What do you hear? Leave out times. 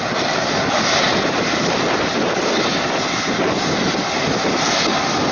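Boeing 777-200ER's twin turbofan engines idling steadily while the airliner holds on the runway before take-off: an even rush with a faint steady whine.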